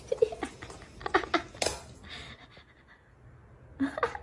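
Short, high-pitched vocal sounds in three clusters, with a quiet spell between the second and third.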